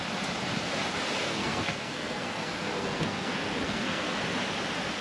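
Wind and rough seas rushing past a sailing yacht under way: a steady wash of breaking waves and spray around the hull.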